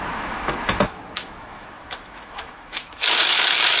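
A sharp knock and a few light clicks, then about three seconds in a DeWalt cordless impact driver starts hammering at a bolt on the engine's flywheel in a loud continuous rattle.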